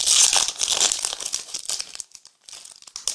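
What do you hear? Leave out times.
A foil trading card pack wrapper is torn open and crinkled by hand, in a run of irregular rustling bursts.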